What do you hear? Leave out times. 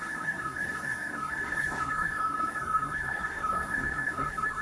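Shortwave RTTY (radio teletype) signal from the Xiegu X6100 transceiver's speaker: two steady tones roughly 450 Hz apart, warbling rapidly back and forth as the data keys between mark and space, carrying a marine weather forecast.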